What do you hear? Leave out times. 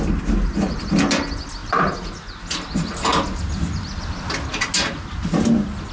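Sheet-metal blade-wheel covers on a Woodland Mills HM130 MAX band sawmill being unlatched and swung open for a blade change: a handful of sharp metallic knocks and clicks.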